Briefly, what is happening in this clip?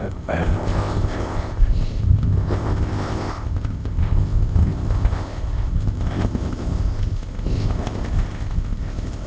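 Wind rushing over a GoPro's microphone during a downhill ski run, mixed with skis scraping over groomed snow.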